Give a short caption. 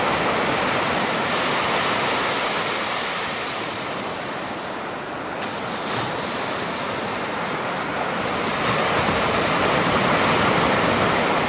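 Ocean surf.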